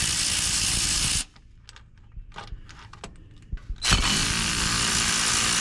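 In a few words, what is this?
power tool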